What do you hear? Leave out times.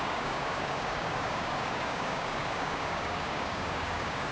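Steady rushing of flowing creek water, an even wash of noise that holds at one level throughout.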